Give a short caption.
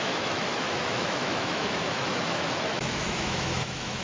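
Steady rushing noise of heavy rain and floodwater.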